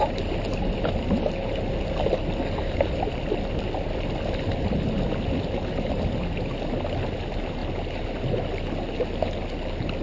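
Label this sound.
boat hull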